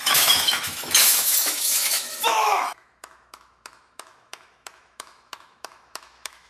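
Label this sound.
smashing, clapping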